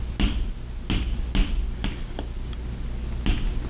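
Chalk on a chalkboard while writing: a run of sharp, irregular taps and clicks, about seven in all, as the chalk strikes the board. A steady low hum runs underneath.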